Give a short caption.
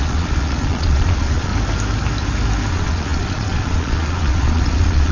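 Akara (bean-batter fritters) deep-frying in a pan of hot oil: a steady sizzling and bubbling with a few small crackles.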